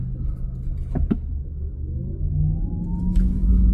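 Inside the cabin of a 2020 Porsche Taycan Turbo pulling away: a low road rumble and hum, with a faint electric-drive whine rising in pitch from about one and a half seconds in as the car gathers speed. A couple of light clicks about half a second in.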